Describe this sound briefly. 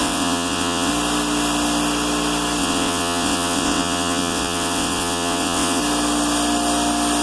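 Bench grinder fitted with a buffing wheel running with a steady motor hum.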